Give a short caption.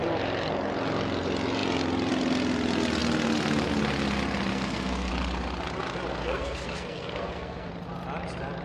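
Twin radial engines of an Avro Anson Mk.1 droning with propeller noise through a low flying display pass.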